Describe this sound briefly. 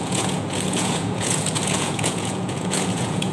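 Plastic snack wrappers crinkling and rustling as packets are handled and packed, a quick, irregular crackle, over a steady low hum.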